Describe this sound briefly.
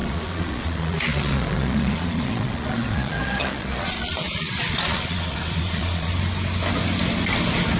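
Vegetables for a curry sizzling in a pan as they are stirred, with scattered clicks of the spoon against the pan, over a steady low rumble.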